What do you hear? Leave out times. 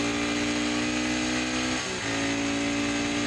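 Classic racing motorcycle engine accelerating hard through the gears.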